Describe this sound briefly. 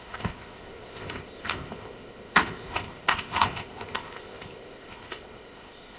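Scattered light clicks and knocks of gear being handled and moved about at the back of a vehicle.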